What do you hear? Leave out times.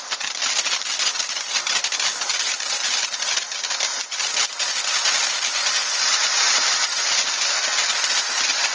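Ground Bloom Deluxe 200-gram fireworks fountain spraying sparks with a loud, steady hiss, thick with sharp crackles through the first part.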